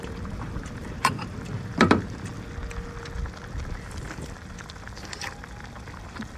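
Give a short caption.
Chewing on a crunchy bite of raw sea cucumber.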